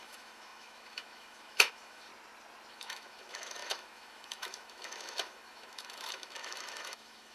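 Rotary telephone dial being dialled: a sharp click about one and a half seconds in, then the dial whirring back with a ratcheting chatter three times, the last run the longest.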